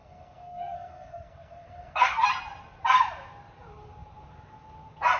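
A dog barking in short single barks: three a little before the middle and two more near the end.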